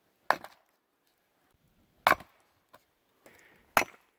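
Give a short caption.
Hatchet chopping firewood on a chopping block.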